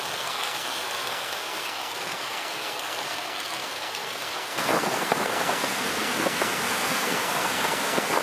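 Heavy rain falling on a car's windshield and roof, heard from inside the cabin as a steady hiss. About four seconds in it gives way to louder, gusting wind on the microphone over breaking surf.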